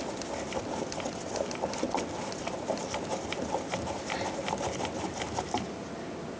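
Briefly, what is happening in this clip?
Light clicks and taps of a hand screwdriver with a Torx bit working two screws loose in a plastic door-pull cup.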